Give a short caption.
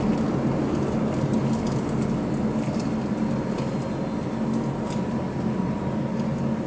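Car's engine and tyre noise heard from inside the cabin.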